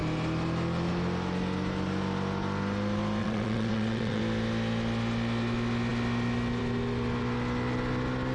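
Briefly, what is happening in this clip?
Aprilia race motorcycle engine at full throttle and on the brakes through a lap, recorded on board. Its pitch falls into the corners and climbs down the straights, with sudden steps at the gear changes and rushing noise underneath.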